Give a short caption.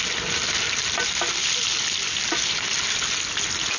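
Whole red pomfret coated in masala sizzling in gingelly oil in a wide pan.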